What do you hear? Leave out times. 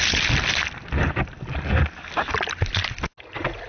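Seawater splashing, sloshing and rushing against a surfboard-mounted camera as a surfer paddles out through the surf, with heavy low rumbling churn and two loud hissing surges of whitewater.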